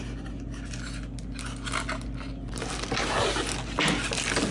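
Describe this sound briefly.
Cardboard box and plastic wrap being handled during an unboxing: irregular crinkling of plastic film, rustling and tearing of cardboard, and small knocks of flaps and parts being set down.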